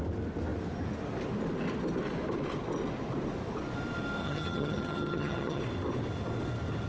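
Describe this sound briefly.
Alstom Citadis 403 low-floor tram passing close by, its wheels rolling on the rails with a few clacks.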